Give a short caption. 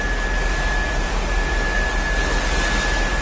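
Steady wind and ship noise on the open deck of a cruise ship under way: a low rumble and an even hiss, with a thin steady high whine over them.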